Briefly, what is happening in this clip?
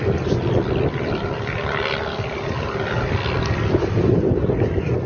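Engine of a small propeller-driven aerobatic plane running steadily overhead, with wind buffeting the microphone.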